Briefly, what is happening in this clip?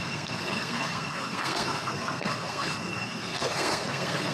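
Steady high insect drone with a few short, sharp clicks and rustles scattered through it.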